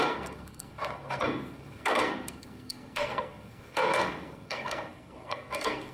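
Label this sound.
wrench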